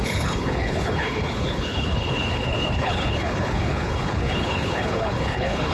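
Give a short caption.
Car horns toot repeatedly in stalled traffic, with voices.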